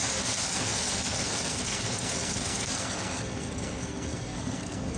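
Milk hissing and bubbling as it hits hot melted sugar and butter in a steel pan for caramel sauce. The sizzle fades gradually as the mixture settles.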